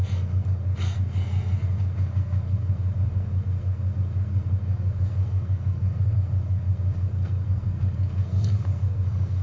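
Shop air compressor running with a steady, fast-pulsing low hum, supplying air to the spray gun used for the headliner glue.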